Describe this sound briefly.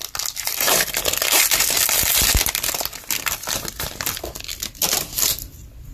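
Foil wrapper of a Score football trading-card pack being torn open and crinkled.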